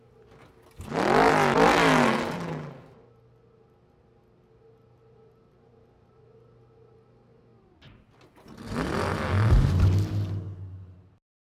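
A race car engine revving twice, each rev rising and falling in pitch: once about half a second in, and again about eight seconds in. Between the revs it idles quietly and steadily.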